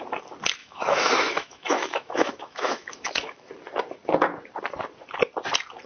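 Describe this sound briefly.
Close-miked eating of a charcoal-grilled pork rib: repeated bites into the glazed, charred meat and chewing, with many sharp clicks all through.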